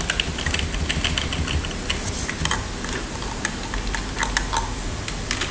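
Computer keyboard keys and mouse buttons clicking irregularly, a few sharp clicks a second with gaps between them.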